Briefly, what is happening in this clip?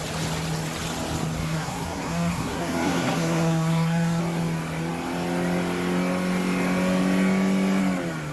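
VAZ-2120 Nadezhda minivan's engine revving hard under load as it pushes through a deep ford towing a trailer, with water churning and splashing around the front wheel.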